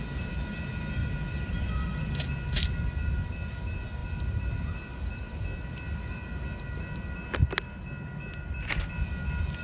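Canadian Pacific freight train rolling away, a steady low rumble of its wagons with a few sharp clicks, under a steady high ringing tone.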